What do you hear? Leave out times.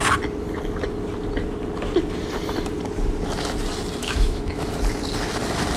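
Close-up mouth sounds of someone eating a McDonald's Big Mac: chewing and biting, with scattered sharp clicks and crunches and a few denser stretches of chewing, over a faint steady hum.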